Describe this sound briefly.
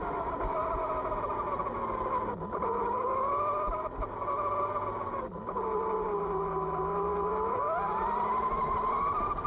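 Losi 22S short course truck's electric motor and drivetrain whining as it drives, the pitch rising and falling again and again with speed.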